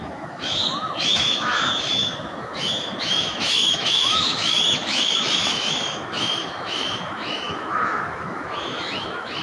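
Fork mashing peeled bananas in a bowl: a run of short scraping strokes of the tines against the bowl, two or three a second, pausing briefly past the middle and resuming near the end. Faint bird chirps sound in the background.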